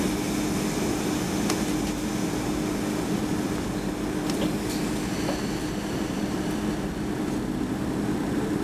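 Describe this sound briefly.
Interior running noise of an X10 electric commuter train in motion: a steady rumble with a constant low hum.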